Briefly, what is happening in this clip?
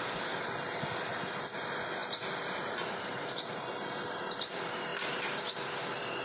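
Thin sugar syrup simmering in an iron kadhai over a wood fire, a steady bubbling hiss. Birds chirp throughout, short falling notes coming in little clusters.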